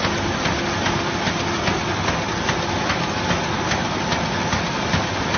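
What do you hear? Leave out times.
QFD-330 kraft paper bag machine running at speed.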